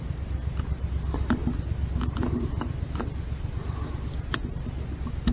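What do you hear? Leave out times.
Snap-ring pliers working a retaining clip off a Harley five-speed transmission countershaft.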